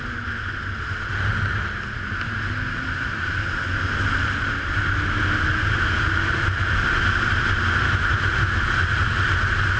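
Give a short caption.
Ski-Doo Renegade 900 ACE snowmobile's three-cylinder four-stroke engine running under way, with a low rumble and a steady high whine.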